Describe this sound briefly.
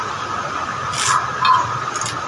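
Moringa (malunggay) leaves being stripped off their stems by hand into a glass bowl: several short rustles and small snaps of stems.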